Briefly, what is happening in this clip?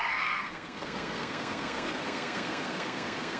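Arena crowd applauding and cheering through a karate kata.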